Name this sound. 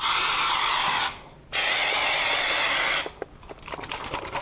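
spray can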